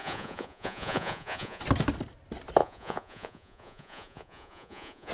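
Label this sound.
power drill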